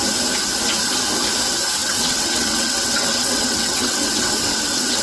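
Kitchen faucet running steadily into a stainless steel sink, the stream splashing over hands rinsing under it.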